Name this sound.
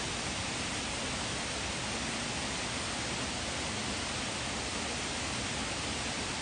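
waterfall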